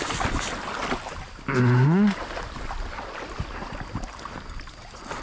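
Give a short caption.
Steady rush of river current.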